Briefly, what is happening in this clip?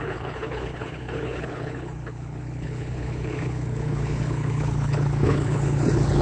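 A 2004 Suzuki Eiger 400 ATV's single-cylinder engine runs under load as it pushes snow with a front plow blade. It grows louder as the machine nears.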